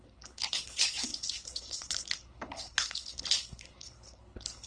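Plastic toy packaging being handled and picked at: a scatter of small clicks, taps and crinkles.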